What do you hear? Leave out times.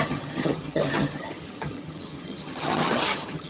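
Wood fire in a tiled kitchen stove's firebox, crackling.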